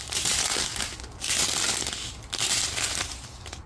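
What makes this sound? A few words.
plastic bag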